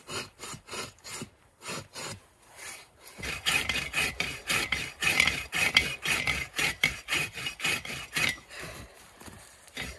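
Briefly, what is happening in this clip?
Hand saw cutting through a fallen conifer log in steady back-and-forth strokes, pausing briefly a couple of times.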